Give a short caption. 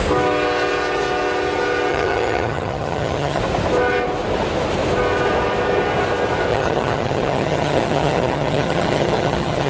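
Norfolk Southern freight train passing, led by a GE C40-9W diesel locomotive that sounds its air horn in a series of short and long blasts.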